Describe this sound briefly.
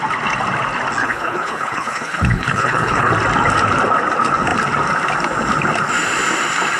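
Underwater noise heard through a camera housing, with a scuba diver's breathing.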